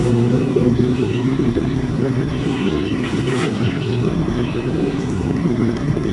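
Outdoor backyard ambience: a steady low hum with a cluster of short bird chirps about three seconds in and a few faint chirps later.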